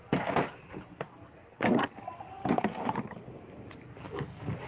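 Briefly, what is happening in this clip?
Handling noise from a phone being moved about: irregular knocks, bumps and rubbing.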